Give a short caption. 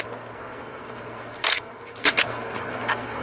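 Hand tools being handled in a workshop: a string of about eight sharp, irregularly spaced knocks and clanks.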